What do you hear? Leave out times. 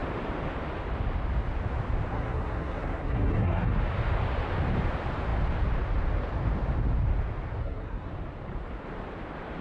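Sea waves breaking and washing over a sand and pebble beach: a steady surf hiss that swells and eases as each wave comes in and draws back, with gusts of wind buffeting the microphone.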